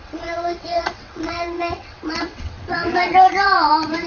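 A young girl singing softly to herself: a run of short held notes, then a longer wavering phrase that bends up and down near the end.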